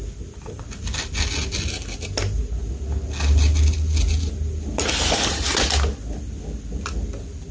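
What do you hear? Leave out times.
Hobby knife slicing through clear tape on a cardboard backing to free clear plastic pieces: irregular small scratches, clicks and crinkles of tape and card.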